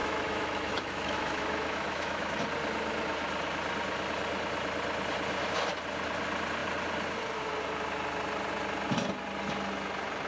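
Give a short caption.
Tractor diesel engine running steadily, driving the hydraulics of a tractor-mounted backhoe as it digs soil. A few short knocks stand out from the engine sound.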